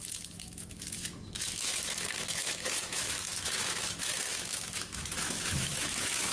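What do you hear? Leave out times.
Paper wrapping crinkling as it is peeled off a hard, chilled log of parsley butter.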